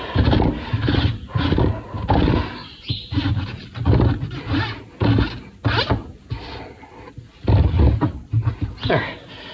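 Flat hoof rasp scraping across a horse's hoof on a hoof stand in rough strokes, about two a second, with a short pause about six and a half seconds in: the finishing rasp of a hoof trim.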